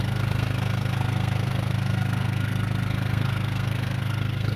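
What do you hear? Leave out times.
Outrigger boat's engine running steadily under way, a constant low drone.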